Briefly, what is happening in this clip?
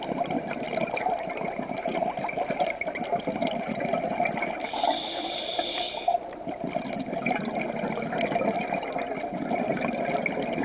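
Scuba diver's regulator breathing underwater.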